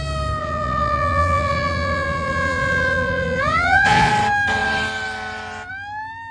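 Siren wailing: a long, slowly falling tone that sweeps quickly back up about three and a half seconds in and again about six seconds in, fading near the end. A loud burst of noise comes just after the first rise.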